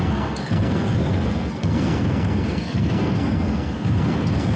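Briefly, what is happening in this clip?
Echoing sports-hall noise during a handball game.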